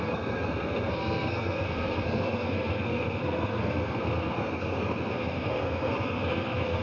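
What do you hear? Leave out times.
Model train running on its track, heard from a car just behind the locomotive, with a steady rolling rumble.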